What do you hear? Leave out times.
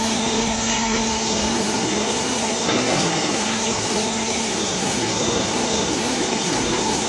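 Machinery in a PVD coating plant running with a steady drone: a constant hum with several steady tones over an even hiss.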